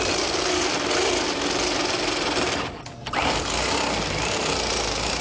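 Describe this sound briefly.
Cordless drill running a Milwaukee step bit through the machine's sheet-steel door, enlarging the hole for the card reader.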